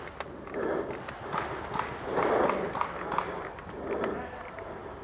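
Rustling and shuffling movement with scattered sharp clicks and taps.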